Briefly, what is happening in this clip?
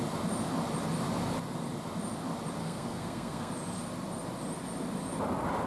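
Street ambience: a steady low rumble of road traffic.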